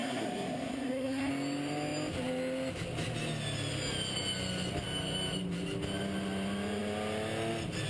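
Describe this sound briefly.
Onboard sound of a Ginetta G50 race car's 3.5-litre V6 under racing load, its note climbing through the revs and dropping at each gear change.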